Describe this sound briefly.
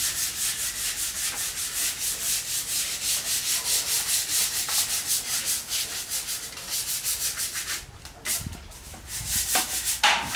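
Stiff hand scrub brush scrubbing a wet wooden tabletop.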